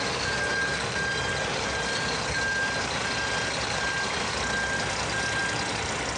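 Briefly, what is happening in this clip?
Scania R400 truck's diesel engine running as it manoeuvres.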